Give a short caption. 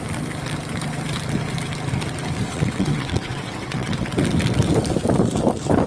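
Small underbone motorcycle running as it is ridden on a wet road in the rain, with tyre hiss on the wet asphalt and rain noise.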